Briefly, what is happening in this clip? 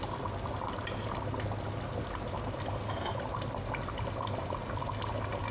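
Thick goat stew being ladled from a pot with a metal ladle: liquid pouring and dribbling over a steady background hum.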